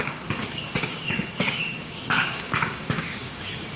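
A run of short, sharp knocks at uneven spacing, several a second at times.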